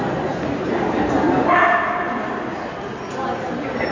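Dog barking in a large indoor arena, amid a steady murmur of voices, with one louder burst about halfway through.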